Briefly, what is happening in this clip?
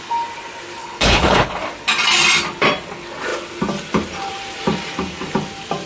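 A fork clinks and scrapes against a bowl as raw boneless lamb pieces are tipped into a hot steel pot of spice masala.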